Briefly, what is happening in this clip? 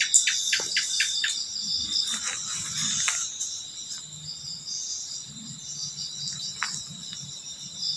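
Crickets and other night insects trilling steadily in a high-pitched chorus.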